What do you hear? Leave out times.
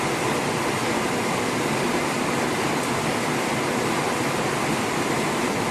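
EMS-UT70 automatic express mail envelope forming machine running at speed. It makes a steady, even mechanical noise with no breaks and a faint high tone running through it.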